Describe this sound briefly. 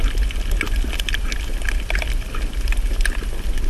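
Underwater ambience from a camera submerged over a coral reef.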